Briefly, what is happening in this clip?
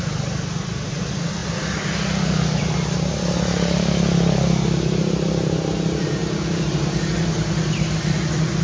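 Motor vehicle traffic: a low engine rumble that swells and fades several times as vehicles pass.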